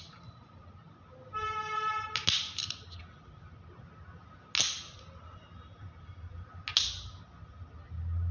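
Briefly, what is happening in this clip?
Small glazed ceramic tiles clinking as they are picked up and set down one at a time on a hard surface.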